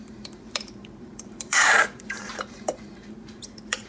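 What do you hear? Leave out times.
Plastic ketchup squeeze bottle being squeezed.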